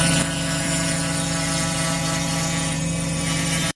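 Wood shaper running with a steady hum as a beech plank is fed past its cutter to cut a rabbet. The hum eases slightly about half a second in and breaks off for an instant near the end before carrying on.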